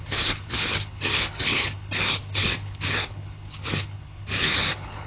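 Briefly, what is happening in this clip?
Aerosol rust-protection spray can hissing in about a dozen short bursts.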